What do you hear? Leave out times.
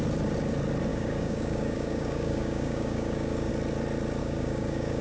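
Riding mower's small gasoline engine running steadily.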